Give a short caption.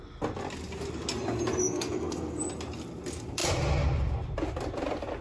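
The brass collapsible scissor gate of an old Otis hydraulic freight elevator being pulled shut by hand.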